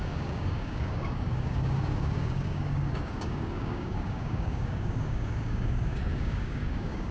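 City street traffic: cars and vans driving past on the road, a steady low hum of engines and tyres, louder as one vehicle goes by about one and a half to two and a half seconds in.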